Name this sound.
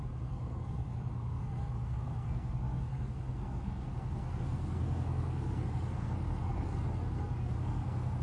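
car engine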